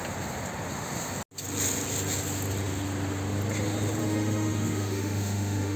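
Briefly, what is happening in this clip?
River tour boat's engine running, with wind rushing over the microphone.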